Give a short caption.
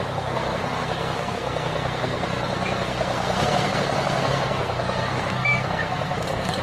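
Diesel engine of a MAN 8x8 trial truck running at low revs as it crawls over rough ground, swelling louder several times as the driver gives it throttle, with a few short clunks.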